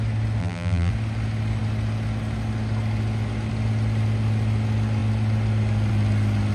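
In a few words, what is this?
engine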